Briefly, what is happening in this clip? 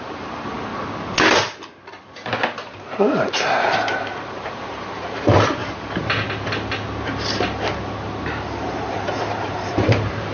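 Pneumatic nail gun driving finishing nails into a wooden nesting box.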